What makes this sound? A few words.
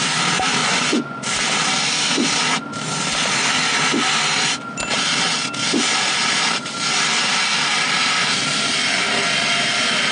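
wood lathe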